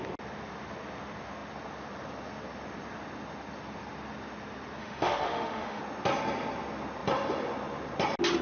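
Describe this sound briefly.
A steady mechanical rumble.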